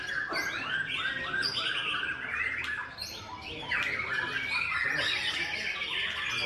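White-rumped shamas (murai batu) singing in contest, several caged birds at once in a dense, unbroken tangle of whistles and rapid chattering phrases.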